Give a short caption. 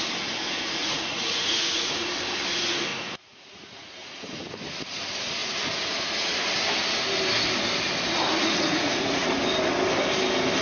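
Lisbon 'remodelado' electric tramcars running past on street track: steady rumble of steel wheels on the rails with a low hum.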